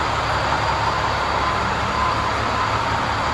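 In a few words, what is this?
truck engine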